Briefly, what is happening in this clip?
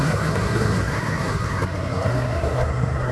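Yamaha snowmobile engine running under way, its pitch rising and falling with the throttle.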